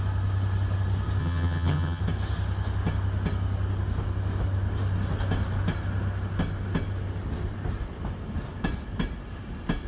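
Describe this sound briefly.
Class 67 diesel locomotive's EMD V12 two-stroke engine running, a loud steady deep drone as it passes at close range.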